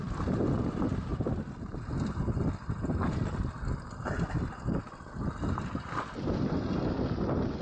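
Motorcycles, among them a single-cylinder Hero Splendor just ahead, running slowly over a loose-rock dirt trail. The engines' sound is mixed with irregular knocks and rattles as the bikes jolt over the stones, and wind buffets the phone's microphone.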